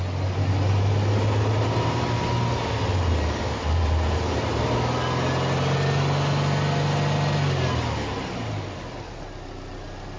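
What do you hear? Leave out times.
Subaru Impreza S-GT's turbocharged flat-four boxer engine revved with the car standing.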